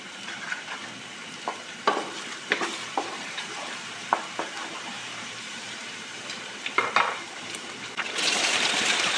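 Wooden spatula stirring thick chilli paste frying in a non-stick wok, with scattered knocks and scrapes against the pan over a faint sizzle. About eight seconds in, a steady rush of water starts as a little water is poured into the paste.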